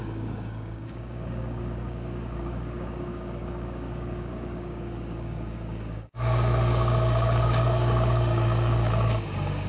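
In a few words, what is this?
backhoe engine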